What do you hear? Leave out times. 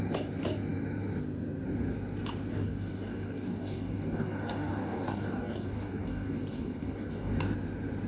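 Commercial gas wok stove running with a steady, loud rumbling noise, as chicken sizzles and bubbles in the wok. A metal ladle knocks and scrapes against the wok now and then, giving scattered sharp clinks.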